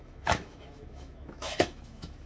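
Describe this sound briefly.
Objects being handled and set down: a scatter of sharp clicks and rustles.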